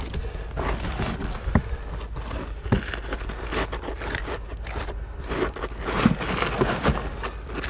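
Gloved hands scraping and raking through loose, gritty coal ash and cinders: a run of irregular crunching scrapes with a few sharper small clicks.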